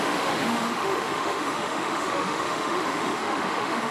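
Steady, even din of radio-controlled model construction machines running in a crowded hall.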